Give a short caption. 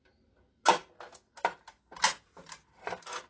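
Sheet-metal toolbox being handled.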